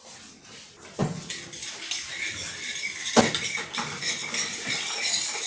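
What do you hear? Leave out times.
Sliced garlic tipped from a small dish into a glass bowl of soy-sauce marinade, with a few knocks and clinks of dish on bowl. After a short break, a metal utensil stirs the liquid marinade, sloshing and clinking against the glass bowl.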